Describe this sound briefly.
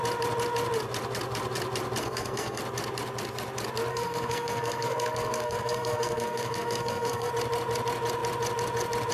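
Home embroidery machine stitching lettering into a lab coat: rapid, even needle strokes over a steady motor whine.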